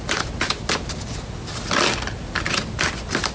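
A deck of tarot cards being shuffled by hand: a run of quick, irregular card snaps and slaps, with one louder, longer burst about one and a half seconds in.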